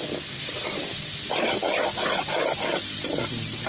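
Chopped meat sizzling in a hot black wok, dry-fried without liquid, while a metal ladle stirs and scrapes it: a steady high hiss with a run of scraping strokes in the middle and two sharp clicks near the end.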